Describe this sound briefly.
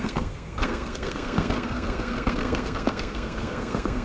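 Mountain bike ridden along a dirt singletrack: a steady rush of tyre and wind noise, with a few sharp knocks from the bike over bumps.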